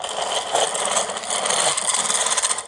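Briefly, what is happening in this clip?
Antique hand-crank wooden massage tool being cranked, its internal gear mechanism running with a noisy whir. It comes in three runs with brief pauses.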